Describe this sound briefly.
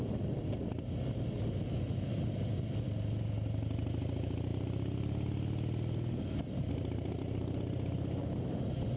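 Harley-Davidson V-twin motorcycle engine running under way, heard close from the front fender over road and wind noise.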